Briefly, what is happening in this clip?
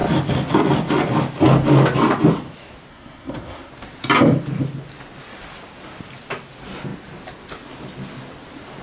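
Bread knife sawing through the crust of a round soda bread loaf.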